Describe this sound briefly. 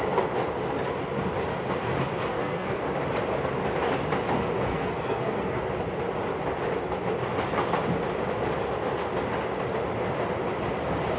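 Subway train running between stations, heard from inside the car.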